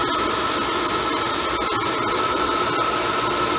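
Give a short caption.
Handheld hair dryer running steadily on high heat: a constant rush of air with a thin, steady high whine on top.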